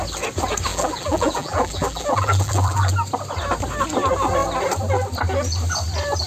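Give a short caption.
A flock of free-range chickens clucking and calling continuously, many short overlapping calls from several birds at once.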